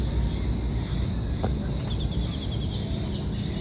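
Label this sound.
thunder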